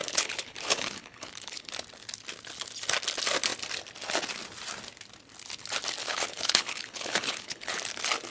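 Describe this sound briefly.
Foil wrappers of Bowman Chrome trading-card packs being torn open and crinkled, one pack after another, in repeated bursts of crackling with brief pauses between them.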